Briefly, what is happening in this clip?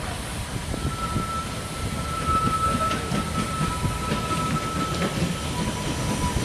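Narrow-gauge steam train drawing near and passing close: the engine's running rumble, and wheels clicking over the rail joints.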